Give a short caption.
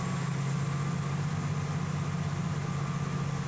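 Fire engine's engine running steadily, heard from inside the cab as a constant low drone.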